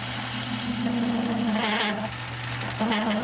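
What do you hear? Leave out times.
Metal lathe running while a 3/8-inch-wide high-speed steel radius tool plunge-cuts into a turning metal bar: a steady motor hum under a hissing cut. The cut comes and goes with a pitched ringing chatter, which the machinist puts down to the wide radius tool.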